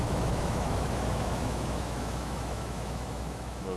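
Steady, even outdoor background hiss with a faint low hum, slowly fading.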